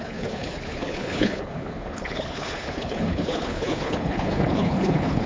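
Seawater sloshing and washing around concrete tetrapods, growing louder about two-thirds of the way through, with a few faint clicks.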